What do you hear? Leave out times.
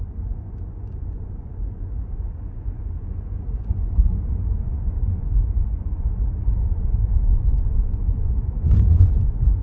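Low road and tyre rumble inside a Tesla's cabin as the electric car drives, with no engine note.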